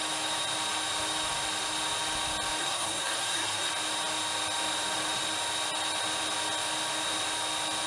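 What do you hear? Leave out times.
Electric motors of a LEGO Technic boat running steadily under way, a motor whine with several steady tones over a hiss of water and wind, heard close up from the boat's deck.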